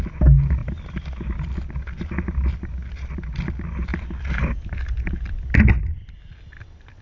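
Footsteps crunching through snow, with wind rumbling on the microphone and handling knocks. About six seconds in comes a loud thump as the camera is set down on the snow, and then the sound dies away to near quiet.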